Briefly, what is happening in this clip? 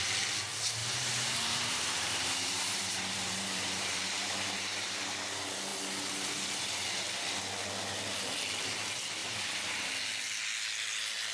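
Race trucks' turbo-diesel engines running hard as a pack of them goes by, the engine notes rising and falling over tyre and wind noise.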